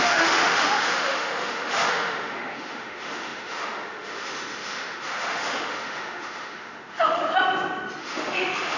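Indistinct voices and noise echoing in a large hall, then a short spoken call about seven seconds in and another near the end.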